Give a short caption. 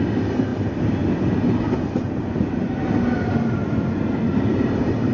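Italo AGV high-speed electric train arriving at the platform.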